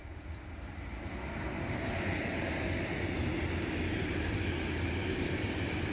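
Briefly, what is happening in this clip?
Freight train approaching and rolling past.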